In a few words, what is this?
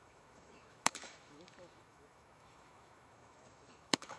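catcher's mitt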